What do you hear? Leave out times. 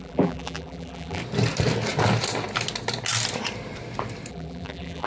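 A length of bronze craft wire being handled and drawn through the fingers: scattered light clicks and short rasping swishes of wire sliding and tapping.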